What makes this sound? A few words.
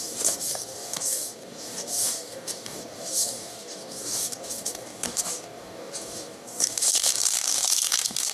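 card pack wrapper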